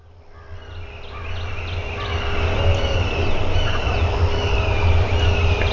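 Woods at dawn fading in: a wild turkey gobbling among many bird calls, over a steady low rumble.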